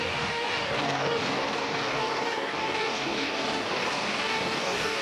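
A steady engine drone under a rushing noise.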